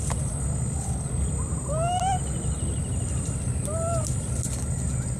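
Baby macaque giving short, arched coo calls, rising then falling in pitch, about two seconds apart: the soft distress cries of a wet infant.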